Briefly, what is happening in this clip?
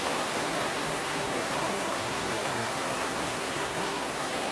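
Mountain creek cascading over boulders: a steady rush of white water.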